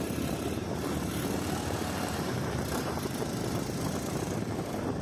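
Motorcycle running steadily while riding, with wind noise on the microphone.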